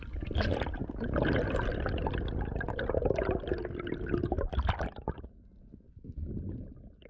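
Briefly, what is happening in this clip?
Water and bubbles gurgling and sloshing as heard through an underwater camera housing, with many sharp clicks and knocks.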